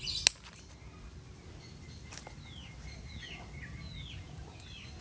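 A single sharp snip of pruning shears cutting through a bonsai branch about half a second in. Faint, short falling bird chirps follow every second or so.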